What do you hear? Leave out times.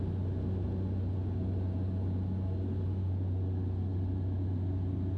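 Cessna Caravan's Pratt & Whitney PT6A turboprop and propeller heard from inside the cabin during takeoff and climb-out: a loud, steady deep drone with a strong low propeller hum that holds constant throughout.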